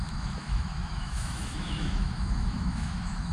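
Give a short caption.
Outdoor ambience of insects chirring steadily, with a low rumble underneath.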